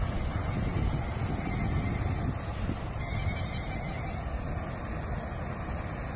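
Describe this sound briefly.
KS 9300 combine harvester running steadily while cutting wheat: a continuous, even machine noise from its engine and threshing works.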